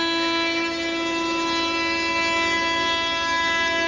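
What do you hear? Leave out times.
Steady machine whine holding one pitch with a stack of overtones, unchanging throughout.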